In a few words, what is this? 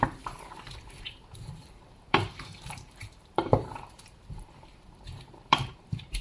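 wooden spoon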